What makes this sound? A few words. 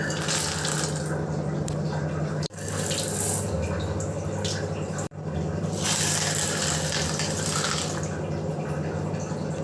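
water pouring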